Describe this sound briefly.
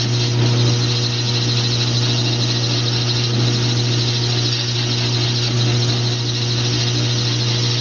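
South Bend metal lathe running steadily with a constant gear hum while a parting tool cuts into the spinning metal workpiece, adding a steady hiss of cutting.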